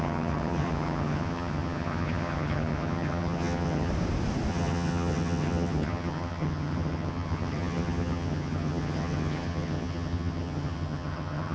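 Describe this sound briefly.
Heavy sea surf breaking and washing up a cobble beach, with wind buffeting the microphone.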